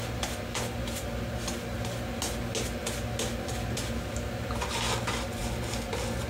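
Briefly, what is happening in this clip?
Shaving brush working lather over the face and neck: irregular soft clicks and crackles of the lather and bristles.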